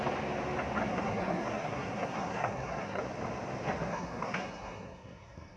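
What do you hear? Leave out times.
JCB backhoe loader's diesel engine working under load while its front bucket pushes through a pile of river stones, the stones clattering and grinding against each other and the steel bucket.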